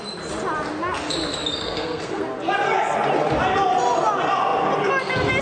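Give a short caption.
Table tennis balls clicking off bats and tables at irregular intervals, with the echo of a large gym hall, over continuous background voices.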